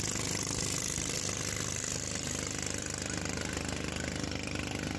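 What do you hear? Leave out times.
Small river boat's (kato) engine running steadily as the boat crosses the river.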